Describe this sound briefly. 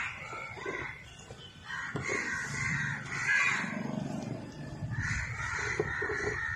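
Crows cawing over and over, in runs of harsh calls with short breaks between.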